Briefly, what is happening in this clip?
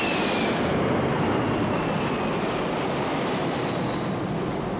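Boeing 747's four jet engines running at climb power as the jet passes overhead.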